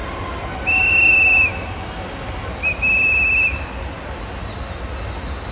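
A railway guard's pea whistle blown twice, two short trilled blasts on one high pitch about a second apart: the departure signal on the platform. A steady low rumble and a hiss run underneath.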